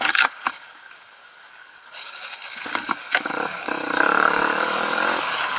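A few sharp knocks, then a short near-silent gap, after which an enduro dirt bike's engine comes in, running and growing louder before holding steady, with a single sharp clack partway through.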